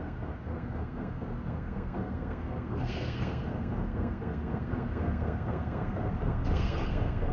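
Freight elevator machinery running with a low rumble and a fast, even mechanical clatter that grows slowly louder. A sharp double hiss comes about two and a half seconds in and again near the end.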